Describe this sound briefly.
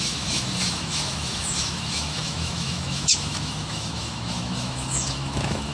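A caged coleiro (rusty-collared seedeater) gives three short, sharp, downswept call notes.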